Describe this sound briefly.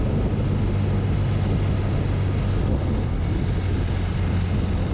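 BMW R100 CS air-cooled flat-twin engine running steadily at road speed.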